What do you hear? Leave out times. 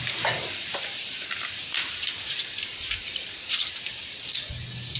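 Thin plastic bag crinkling as hands pick ingredients out of it: a run of irregular sharp crackles and clicks over a faint hiss.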